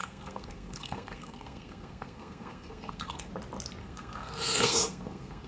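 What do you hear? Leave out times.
Close-miked chewing of bakso with tetelan (beef trimmings and fat): wet mouth sounds and frequent short smacks and crackles.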